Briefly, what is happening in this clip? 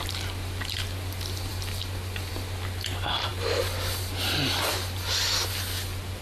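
Close-miked eating.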